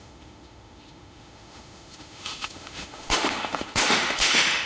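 Firecrackers set in a block of canned meat going off: a few small pops, then three sharp bangs about half a second apart that blow the meat apart.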